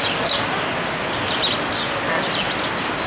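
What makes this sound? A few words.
bird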